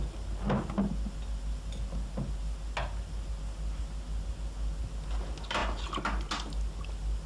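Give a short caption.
A glass bottle and drinking glasses knocking and clinking on a wooden table, with saba (grape-must syrup) poured from the bottle into the glasses. There are several sharp knocks.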